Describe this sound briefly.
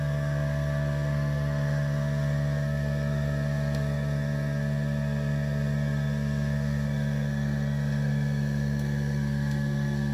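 Countertop vacuum sealer's pump running steadily, drawing the air out of a plastic bag packed around a filament spool.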